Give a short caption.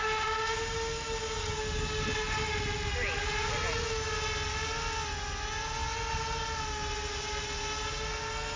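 Z-2 RC bicopter's two electric motors and propellers whining steadily in flight, the pitch wavering slightly as it holds against gusts. A low wind rumble sits underneath.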